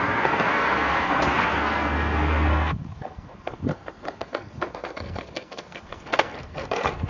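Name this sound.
wheels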